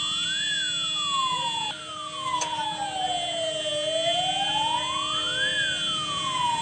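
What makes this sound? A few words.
siren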